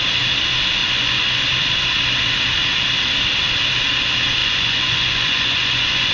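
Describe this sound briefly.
Bell 430 helicopter heard from outside on its wing: the twin turboshaft engines' steady high whine over a constant rush of air and rotor noise.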